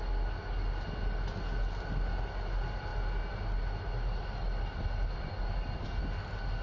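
Wind buffeting the microphone: a steady low rumble that swells and dips, with a hiss above it. The small cattail-fluff flame adds nothing that stands out.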